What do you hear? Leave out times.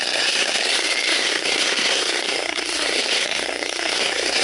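Small electric motor driving a Lego Technic robot's plastic gear train: a steady whirring rattle of meshing gears as the four-wheeled robot drives and turns, dipping briefly a few times.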